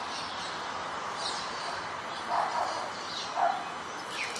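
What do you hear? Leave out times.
Steady hiss of rain falling on leaves and flowers, with small birds chirping throughout.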